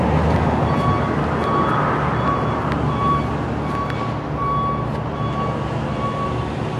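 Steady road-traffic noise, with a faint beep at one pitch repeating every half second or so from about half a second in: a vehicle's reversing alarm.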